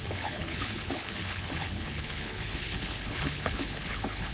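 Chopped onions and ground spices sizzling in hot oil in a frying pan, stirred with a wooden spatula that scrapes and taps against the pan now and then.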